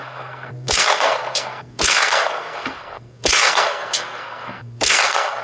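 Five suppressed shots from a 10.5-inch Foxtrot Mike 9mm AR-15 upper, fired about a second to a second and a half apart, each trailing off in an echo. With 115-grain Federal full metal jacket ammunition the suppressor is not exactly quiet.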